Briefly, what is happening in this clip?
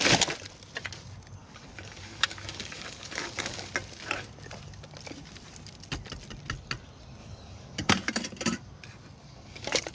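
Rummaging through a plastic recycling bin: a plastic trash bag crinkling and an aluminum can and cardboard boxes being handled, in scattered sharp clicks and crackles.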